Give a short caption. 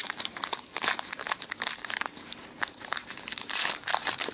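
Foil booster-pack wrapper crinkling and tearing as it is opened by hand: a dense run of crackles.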